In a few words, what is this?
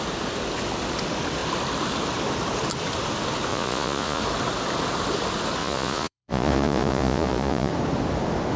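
stream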